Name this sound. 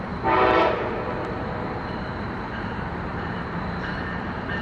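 train horn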